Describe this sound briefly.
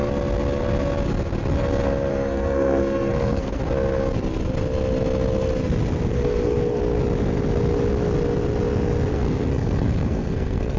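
Sport motorcycle engine running at high, steady revs at highway speed, with wind rushing over the microphone.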